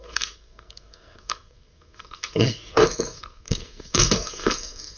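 Handling noise from a plastic toy T-rex figure being grabbed and moved about by hand: scattered clicks, knocks and rustles, a few faint ones at first and a dense run from about halfway through.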